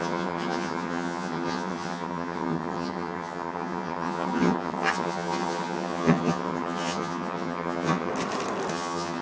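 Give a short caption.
Hands handling product packaging, a mailer bag and a cardboard-and-plastic retail box.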